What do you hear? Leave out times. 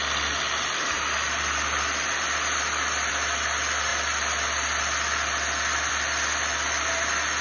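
Dyson DC40 upright vacuum cleaner switched on as a test after a brush bar repair, its motor running loudly and steadily at full suction.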